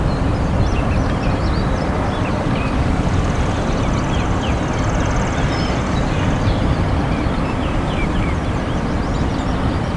Nebraska City, NE, USA - Waterfront
Recorded with Zoom H2. Recordings from Nebraska City while in residence at the Kimmel Harding Nelson Center for the Arts in Nebraska City from May 13 – May 31 2013. Source material for electro-acoustic compositions and installation made during residency.